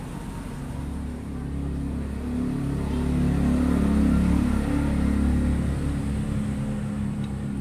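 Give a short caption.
A motor vehicle engine running nearby.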